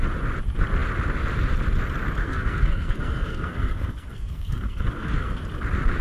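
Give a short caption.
Mountain bike riding fast down a dirt singletrack: wind rushing over the camera microphone with tyre rumble on dirt and loose rock. A steady buzz, typical of the rear hub's freewheel while coasting, cuts out briefly several times.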